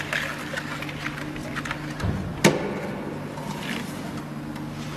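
Handling noises as cables are plugged into a laser marking machine's control box: scattered light clicks and rustles, with one sharp knock about two and a half seconds in. A steady low hum runs underneath.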